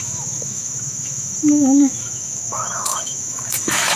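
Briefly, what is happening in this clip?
Steady high-pitched drone of insects, with scattered clicks and taps of a knife cutting shallots and garlic on a wooden chopping board.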